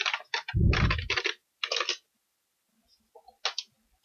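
Computer keyboard typing in short bursts of keystrokes, with a brief louder, low-pitched sound about a second in, followed by a few separate mouse clicks near the end.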